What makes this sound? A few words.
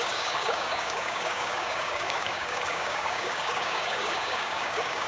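stream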